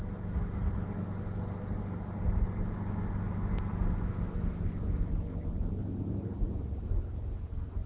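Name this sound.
golf shot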